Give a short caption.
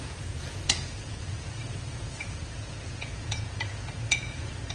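Scattered light clicks and taps of wooden chopsticks against a ceramic bowl and an aluminium wok as fresh herbs are scraped into the pan.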